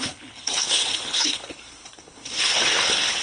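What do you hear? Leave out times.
Muddy pond water splashing and sloshing as fish are caught by hand, in a few separate bursts.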